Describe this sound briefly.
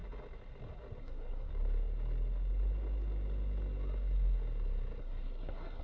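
Car driving, heard from inside the cabin.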